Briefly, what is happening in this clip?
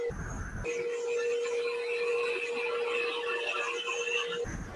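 Wood lathe running with a steady hum while a turning tool cuts the spinning wooden top, a scraping hiss from the cut coming and going.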